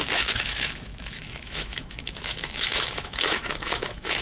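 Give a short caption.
Foil wrappers of Panini Select Basketball trading-card packs crinkling and tearing as the packs are ripped open by hand, in irregular bursts.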